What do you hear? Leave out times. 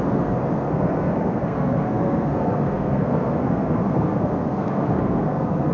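A car driving along a road: a steady rumble of engine and tyre noise heard from inside the cabin.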